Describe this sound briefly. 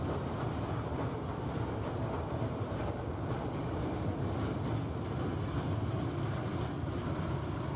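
A train passing on the track: a steady rumble of wheels on rail, with a stream of quick clicks as the wheels cross rail joints.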